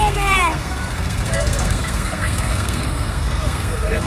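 A child's high voice calls out briefly at the start, then fades under a steady low outdoor rumble.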